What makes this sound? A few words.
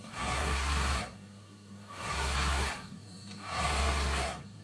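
overlock machine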